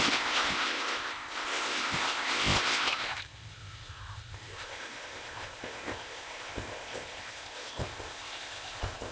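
Pond water splashing in two loud bursts of about two seconds each, then a fainter stretch with wind buffeting the microphone.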